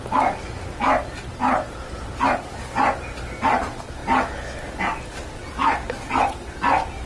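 A dog barking in a steady, unbroken series of short barks, a little under two a second.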